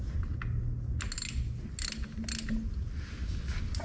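Ratchet wrench clicking in a few short bursts, the first about a second in, as the O-ring-sealed fill plugs on an excavator final drive are snugged down, not tightened hard.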